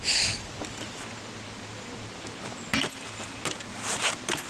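BMX bike ridden on concrete: a short tyre scuff just after the start, a sharp loud knock about three seconds in, then a few lighter clicks and knocks.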